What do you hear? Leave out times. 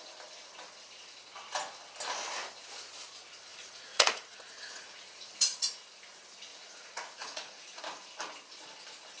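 Metal hand tools clinking and clattering in scattered knocks.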